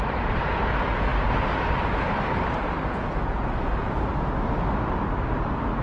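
Steady outdoor road traffic noise: a continuous rush of passing vehicles with a low rumble.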